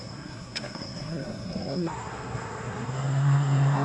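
Crickets or other insects chirring steadily outdoors. A brief gliding voice or animal call comes about halfway through, and a steady low hum starts about three seconds in.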